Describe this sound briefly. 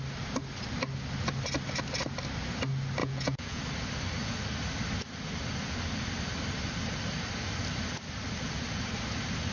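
Machete blade chopping and cutting into a green bamboo stem.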